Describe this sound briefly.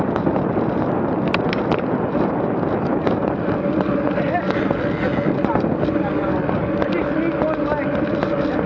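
Road-bike riding noise picked up by a bike-mounted action camera in a fast-moving pack: steady wind and road rush with a constant hum, and scattered clicks and rattles throughout.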